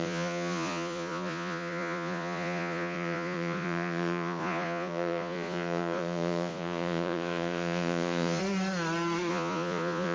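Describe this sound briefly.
125cc two-stroke motocross bike engine revving hard, its pitch rising and falling over and over under throttle and gear changes.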